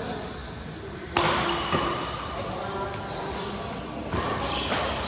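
Badminton doubles rally: sharp racket strikes on the shuttlecock, one every second or two, and squeaking shoes on the court floor, in a reverberant hall.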